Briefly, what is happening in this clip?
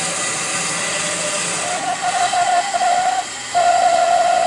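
Bandsaw with a 3/8-inch wood blade ripping through a green cherry log: a steady whine with a hiss of sawing, briefly dropping out a few times.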